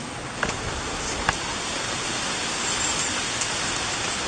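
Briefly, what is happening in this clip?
A dog walking through a shallow muddy stream bed: a steady rushing hiss of water and foliage, with a few sharp, light clicks and splashes from its paws in the mud and twigs.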